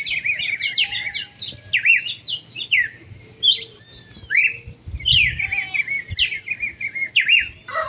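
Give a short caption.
Songbirds chirping and twittering in a busy dawn-or-dusk chorus.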